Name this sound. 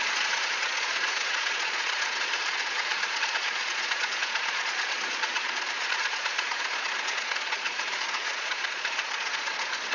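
model train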